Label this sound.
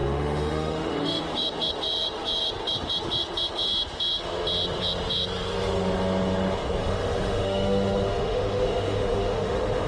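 moped engine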